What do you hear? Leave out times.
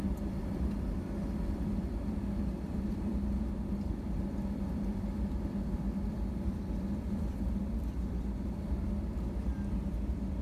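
Airliner takeoff roll heard from the cabin over the wing: the Airbus A320neo's Pratt & Whitney geared turbofans at takeoff thrust, with runway rumble, giving a loud steady rumble and hum.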